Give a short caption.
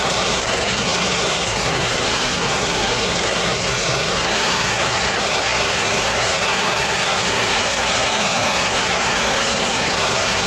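Ford flathead V8 running steadily at idle during a test fire: a loud, even engine note with no breaks.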